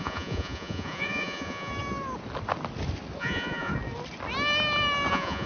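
Cat meowing three times: a long meow, a short one, then a long one that is the loudest.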